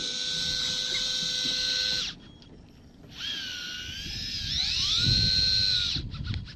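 Electric fishing reel's motor whining as it winds in line in spurts, the way electric jigging works the lure. The whine stops about two seconds in, starts again with a rising pitch, holds, and cuts off near the end, followed by a short run of clicks.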